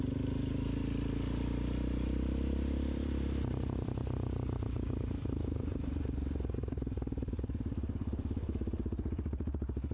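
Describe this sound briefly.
ATV engine running under throttle while riding a rough dirt track. The engine pitch climbs.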